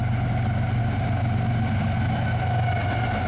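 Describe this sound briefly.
A diesel freight train passing.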